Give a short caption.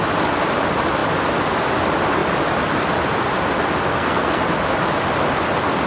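Shallow river running steadily, an even wash of flowing water with no breaks.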